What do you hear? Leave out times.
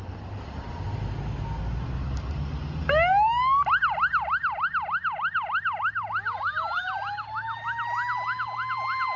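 Fire tower truck sirens.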